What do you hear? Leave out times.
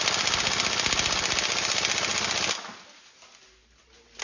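Tokyo Marui AK Storm NGRS (next-generation recoil shock) airsoft electric rifle, fitted with a Jefftron Leviathan trigger unit, test-firing.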